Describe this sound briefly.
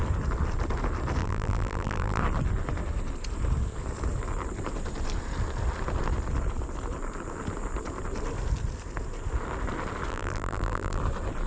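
Wind buffeting the microphone and the rumble and knocks of a Onewheel rolling fast over a bumpy dirt trail, with a thin steady high whine throughout.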